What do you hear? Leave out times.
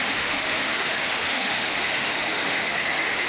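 Band sawmill sawing lengthwise through a large teak log, running steadily with a high-pitched whine and hiss.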